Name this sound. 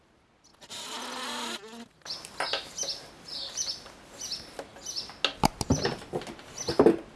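drill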